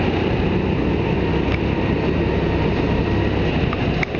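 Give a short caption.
Go-kart heard from on board, running hard around a track: its motor note rises on the straights and drops back for each corner, over a constant rush of noise.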